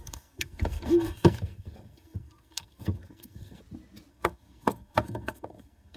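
Handling noise: irregular knocks, taps and rubbing as a phone is held and shifted against skin and the cardboard walls of a box fort.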